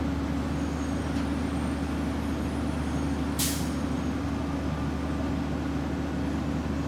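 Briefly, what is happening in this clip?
Heil 5000 rear-loader garbage truck running its hydraulic packing cycle, the engine held at raised revs to drive the packer blade as it compacts a Christmas tree in the hopper: a steady drone with a low hum.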